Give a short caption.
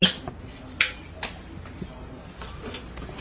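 Handling noise from hand work on the installation: irregular sharp clicks and taps over a low hum.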